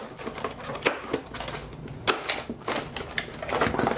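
Cardboard parcel being cut and opened: several sharp snaps and clicks, about one a second, as the packing tape and plastic strapping are cut, then cardboard flaps rustling as they are pulled open near the end.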